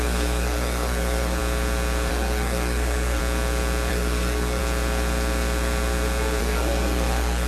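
Steady electrical mains hum with a buzz of many fixed tones above it, unchanging throughout.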